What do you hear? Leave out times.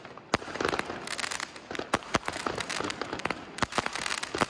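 A 185-shot Weco Dreamcatcher firework battery firing shot after shot: a dense run of bangs and crackling from bursting shells.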